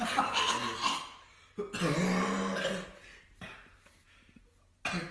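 A teenage boy coughing hard in two long fits, then a short one near the end, his throat burned by a taste of hot sauce.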